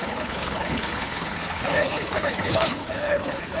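A steady low engine hum, with rescue workers' voices calling over it from about two seconds in.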